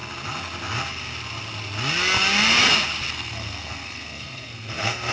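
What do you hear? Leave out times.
Snowmobile engine idling unevenly with several quick throttle blips that rise and fall in pitch.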